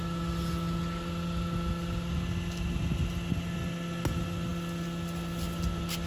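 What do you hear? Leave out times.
Garbage truck's diesel engine idling with a steady hum.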